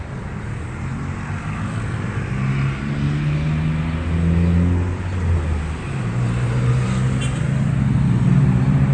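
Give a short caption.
Road traffic.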